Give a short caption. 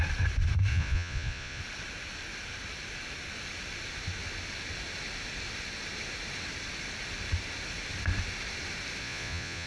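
Whitewater rapids of a waterfall rushing steadily.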